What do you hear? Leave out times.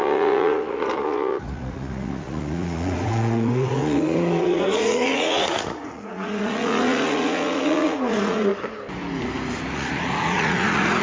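A string of performance cars accelerating hard away, one after another. Each engine note climbs in pitch, drops sharply at an upshift, and climbs again as it pulls through the gears.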